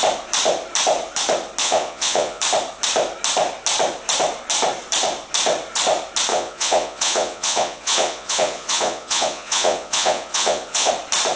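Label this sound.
jump rope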